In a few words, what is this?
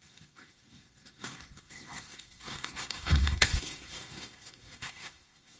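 handling noise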